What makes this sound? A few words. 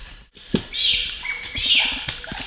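animal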